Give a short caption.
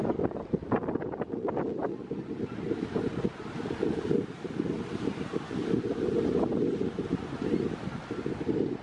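Wind buffeting the microphone on the open deck of a moving cruise ship.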